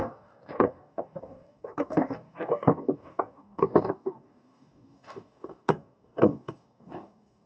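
Hard plastic clicks and knocks from a Jeep Grand Cherokee's rear tail-light housing being fitted and pressed back into its mounting clips, with two sharper snaps about six seconds in.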